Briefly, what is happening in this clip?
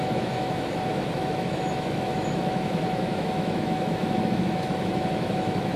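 Many motorcycle engines idling together in a queue at a railway level crossing, a steady low rumble, with the crossing's warning signal sounding as one unbroken high tone.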